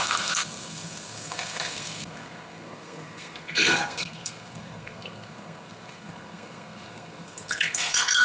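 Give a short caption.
Frozen flat dumplings sizzling as they fry in oil in a nonstick frying pan.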